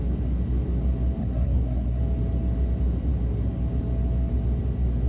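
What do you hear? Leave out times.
Cabin noise of a de Havilland Canada Dash 8-100's twin turboprop engines and propellers running steadily.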